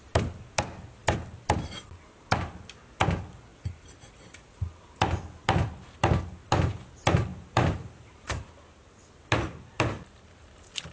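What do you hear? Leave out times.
Cleaver chopping boiled cow nose on a wooden chopping block.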